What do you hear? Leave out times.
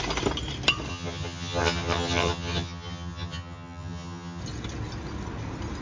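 Lumps of charcoal tipped from sacks into a chain-hung metal pan, clattering and clinking in several short bursts, over a steady low street rumble.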